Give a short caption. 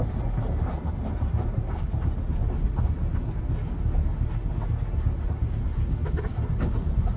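Wind buffeting the camera microphone over the rumble and rattle of a mountain bike rolling fast downhill on loose gravel and stones, with scattered sharp clicks and knocks as the wheels strike rocks.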